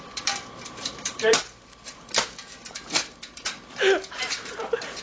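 Irregular sharp snaps and crackles of electrical arcing, 110 V mains current sparking against an aluminium pop can and burning holes in it, with a few louder cracks among quick small clicks.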